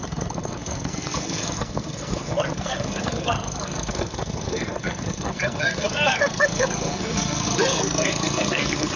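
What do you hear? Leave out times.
Motorcycles running along a hill road: a steady engine drone with wind rushing over the microphone, and voices calling out over it in places.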